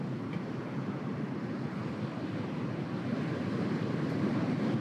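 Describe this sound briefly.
Steady rushing of wind and surf by the sea, with wind buffeting the microphone.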